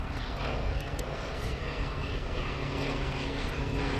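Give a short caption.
Light propeller aircraft's engine and propeller droning steadily, with a strong steady hum and sweeping bands above it as the aircraft moves.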